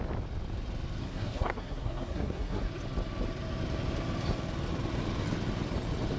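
Go-kart engine running steadily as the kart drives around the track, over a dense low rumble, with one sharp knock about one and a half seconds in.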